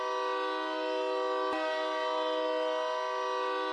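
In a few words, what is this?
goal horn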